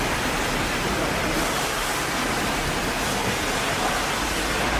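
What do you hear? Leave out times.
Gantry CNC cutting machine's torch cutting steel plate: a steady, loud hiss.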